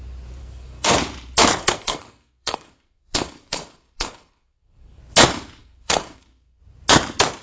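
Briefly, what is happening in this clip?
Revolver shots from several shooters firing at will.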